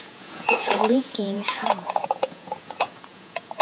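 A girl's short "oh" about a second in, among a scatter of small, sharp clinks and clicks from hard objects being handled at close range.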